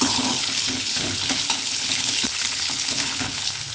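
Cut okra sizzling steadily as it fries in hot mustard oil in a kadhai, with a few light clicks of stirring against the pan.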